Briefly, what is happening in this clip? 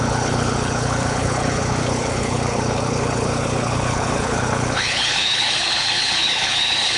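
A small engine runs steadily.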